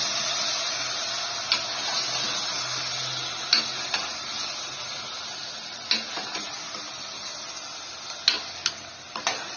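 Steel ladle scraping and knocking against the side of an aluminium pressure cooker as chicken pieces and ground masala are stirred and sautéed, with a steady hiss underneath. The knocks come every second or two, closer together near the end.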